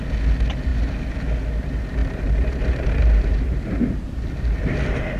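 Wind noise from the airflow of a paraglider in flight buffeting the microphone: a steady low rumble with a hiss above it.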